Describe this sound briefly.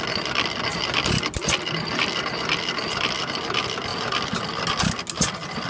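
Armstrong Quam horizontal hit-and-miss gas engine running.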